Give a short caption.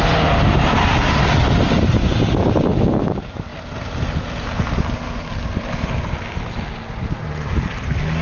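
A 1968 Škoda 1203 van being driven around a test course. Its four-cylinder petrol engine rises in pitch as the van accelerates towards the microphone.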